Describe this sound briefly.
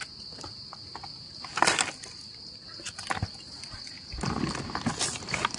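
Steady high-pitched insect drone, with crackling and rustling of dry leaf litter as mushrooms are picked by hand and trimmed with a knife.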